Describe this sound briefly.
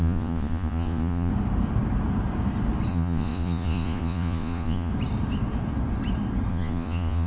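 Small birds chirping and twittering over a steady low rumble of city traffic.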